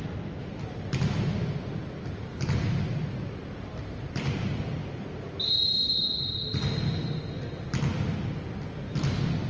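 Slow, steady beat of heavy thumps, about one every one and a half seconds. A volleyball referee's whistle blows once for about a second just past the middle.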